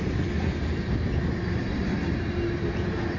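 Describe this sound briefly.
Freight train of tank cars rolling past fast: a steady rumble and rattle of steel wheels on the rails.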